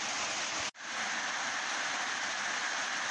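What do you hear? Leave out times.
Heavy rain falling steadily on leaves and vegetation, an even, unbroken hiss of downpour.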